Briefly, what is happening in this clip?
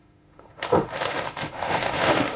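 Clear plastic wig packaging crinkling as the wig is handled in its bag.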